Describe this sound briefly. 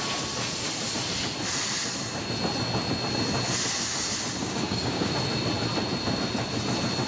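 Mikado (2-8-2) steam locomotive rolling along, heard from its cab: a steady clatter of wheels and running gear under a constant thin high hiss.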